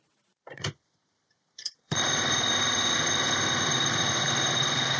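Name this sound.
lathe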